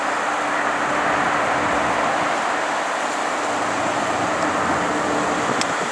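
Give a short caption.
Road traffic noise beside a heavy-haulage truck.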